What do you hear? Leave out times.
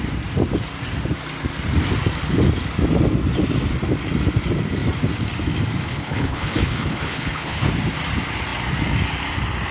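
Steady engine drone with a constant hiss under it.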